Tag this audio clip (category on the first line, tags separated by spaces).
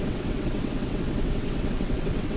Soundscapes > Nature
soundscape modified-soundscape raspberry-pi data-to-sound sound-installation field-recording alice-holt-forest nature weather-data natural-soundscape Dendrophone phenological-recording artistic-intervention